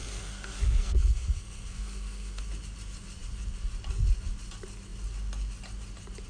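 Metal ladle stirring and scraping sautéing onions and ginger-garlic paste in oil in a stainless steel pot, with a faint sizzle and a few light clicks of the ladle against the pot.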